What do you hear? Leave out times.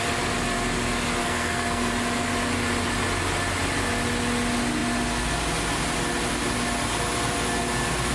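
Class 172 Turbostar diesel multiple unit pulling away.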